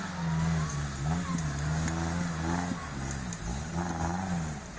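Off-road 4x4's engine revving, the revs rising and falling several times.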